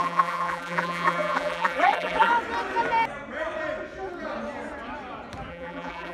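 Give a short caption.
Basketball game on an indoor hardwood court: the ball bouncing amid players' running and spectators' shouts and voices, echoing in a large gym.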